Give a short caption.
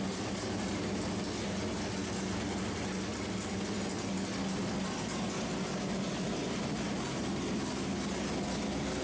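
Small-block Chevrolet 383 stroker V8 running on an engine dyno at a steady speed, its note holding constant with no revving up or down.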